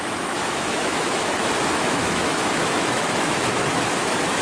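Rushing water churning through a stone-lined irrigation channel at a sluice: a steady, loud, even noise.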